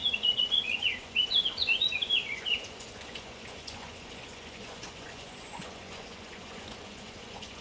Soundscapes > Nature
Birds in the rain stereo
Hear birds singing in the rain. Recorded in a mountain village in Switzerland
nature, rain